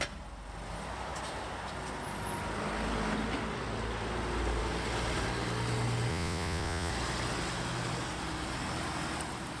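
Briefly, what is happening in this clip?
John Deere 410E backhoe's four-cylinder 4045T diesel engine running, its speed stepping up and down several times.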